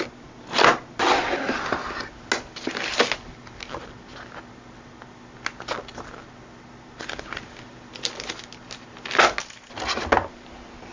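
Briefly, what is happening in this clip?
Cardboard keyboard box being handled and opened: a few taps.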